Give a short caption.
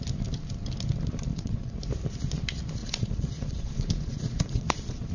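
Hands working a split wooden stick and a rope: scattered small clicks and crinkles over a steady low rumble.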